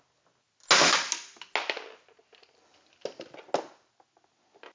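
A paintless dent repair lifter pulling a glue tab on a steel car fender: the glue bond lets go with one sharp, loud pop about a second in as the dent is pulled, followed by a smaller click and a few light clicks of the tool being handled.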